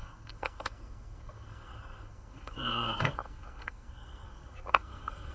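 Scattered light metallic clicks and taps of a swivel socket on an extension knocking about in a spark plug well as it is worked onto the plug. About three seconds in, a short breathy grunt.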